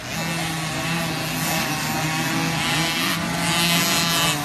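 Several 50cc two-stroke motocross bikes revving around the track, their engine notes rising and falling in pitch as the riders shift and throttle, louder about four seconds in as one bike comes close.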